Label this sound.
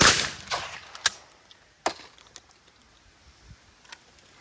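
shotgun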